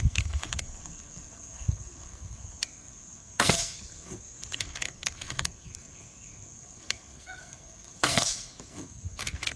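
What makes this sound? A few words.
air rifle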